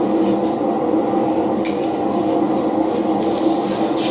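A steady droning hum runs throughout, with brief rustles of hands unwinding a foam flexi rod from hair about two seconds in and again near the end.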